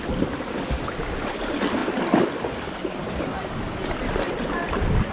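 Sea kayak paddling on calm water: paddle blades dipping and splashing, with water lapping softly against the hull and nearby rock, and a few louder splashes.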